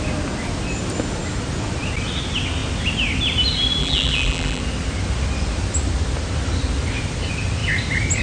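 A small songbird singing: a phrase of quick, clear notes about two seconds in, and another starting near the end, over a steady low background rumble.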